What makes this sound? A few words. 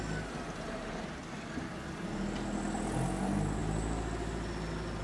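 tractor engine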